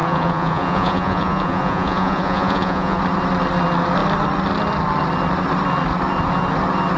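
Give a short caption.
Drone's motors and propellers buzzing loudly and steadily, heard close up through the onboard camera's microphone, the pitch wavering a little as the drone manoeuvres.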